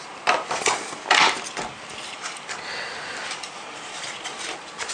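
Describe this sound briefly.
Hard clicks and knocks of 3D-printed plastic parts and metal hardware being handled during assembly.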